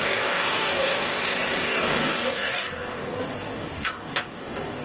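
Scroll saw blade cutting through a block of elm with a steady sawing noise, which stops a little under two and a half seconds in as the cut is finished. A few sharp clicks and knocks follow as the cut-out wooden piece is lifted free and handled on the saw table.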